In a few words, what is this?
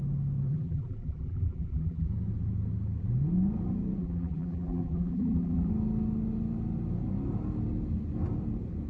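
car engine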